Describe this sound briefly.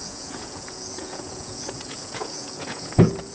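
Steady high-pitched chorus of summer insects.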